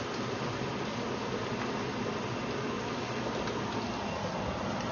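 Dried fish frying in hot oil in a pan: a steady sizzle with a couple of faint clicks.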